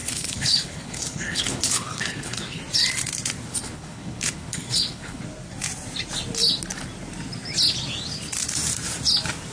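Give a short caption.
Fresh moringa leaves being stripped from their stalks by hand: a run of short, crisp rustles and snaps.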